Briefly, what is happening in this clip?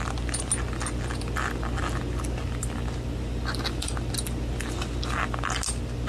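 Small glass shot glass with a handle being tapped with gloved fingertips: irregular light taps, each a sharp click with a brief high glassy ring.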